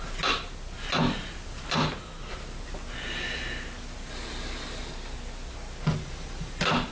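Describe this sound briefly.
Kitchen knife slicing button mushrooms on a wooden cutting board.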